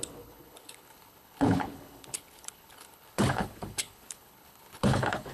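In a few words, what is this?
wood impact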